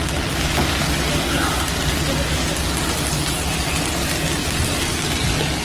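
Sauce yakisoba sizzling steadily on a hot iron teppan griddle, an even crackling hiss, with a steady low hum underneath.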